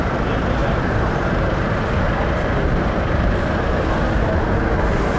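Steady road-traffic noise on a busy city street: a continuous low rumble of passing cars and buses.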